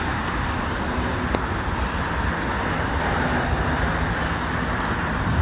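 Steady road-traffic noise, an even roar with a low, shifting rumble underneath.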